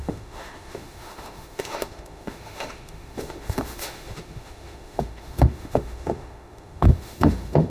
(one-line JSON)
{"title": "munich - playground01", "date": "2010-11-17 13:30:00", "description": "playground sounds, munich, lela", "latitude": "48.16", "longitude": "11.58", "altitude": "517", "timezone": "Europe/Berlin"}